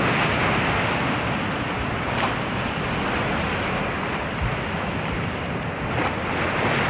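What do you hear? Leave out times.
Ocean surf.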